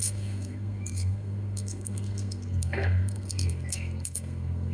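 Irregular small sharp clicks and rubbing noises from the phone being held and moved, over a steady low hum.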